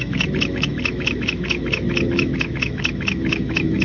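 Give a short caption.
Animal calls.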